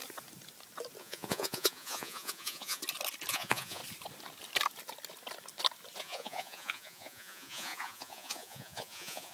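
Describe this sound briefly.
A St Bernard dog eating eggs.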